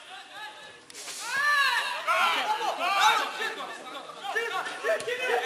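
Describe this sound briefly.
Indistinct shouting and chatter from players and coaches on a football pitch.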